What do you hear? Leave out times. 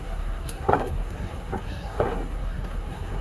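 Eating with the hands: faint clicks and mouth sounds of picking apart and chewing fried tilapia.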